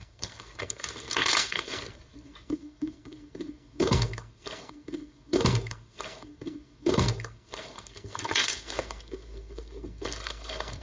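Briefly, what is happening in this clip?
Slime being stretched, pressed and squeezed by hand: a run of sticky clicks and crackles.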